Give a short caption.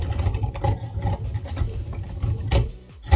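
3D-printed plastic turbine parts being handled.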